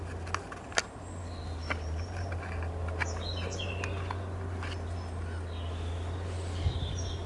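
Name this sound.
hand tool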